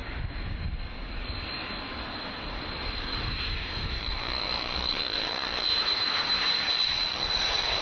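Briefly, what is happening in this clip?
Boeing 727 tri-jet on landing approach, passing low.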